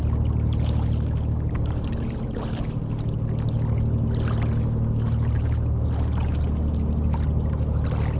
Tosny, France - Boat
A very long double boat is passing by on the Seine River. It's the Dauphin from Lafarge. It's an industrial boat pushing two enormous containers. It's transporting sand and gravels, coming from the nearby quarry.
21 September 2016, 16:00